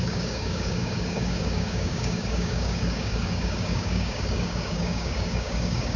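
Steady low mechanical hum of running machinery or ventilation, with a faint click about two seconds in.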